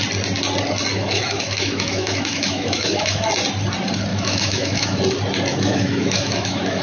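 Electric arc welding crackling and sputtering steadily, laying weld beads to rebuild the surface of a roller crusher's steel roll, over a steady low hum.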